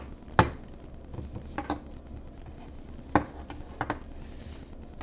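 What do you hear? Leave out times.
Hands handling a black plastic-and-fabric accessory: about six sharp clicks and taps scattered through, with light rustling between them.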